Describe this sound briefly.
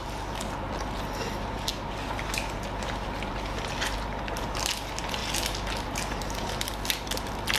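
Eating sounds: crispy bánh xèo crepe being crunched and chewed while lettuce leaves are torn and handled, giving many small irregular crackles over a steady low hum.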